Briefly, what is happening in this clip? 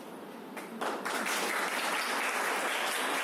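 A room full of students applauding by clapping their hands.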